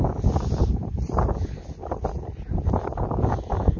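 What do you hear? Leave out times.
Hoofbeats of a ridden Thoroughbred gelding trotting on a dirt pen floor, mixed with a rough rumbling noise.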